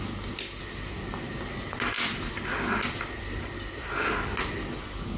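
Small magnetic balls snapping together with sharp clicks, five or six at irregular intervals, as a flat panel of balls is pieced together by hand.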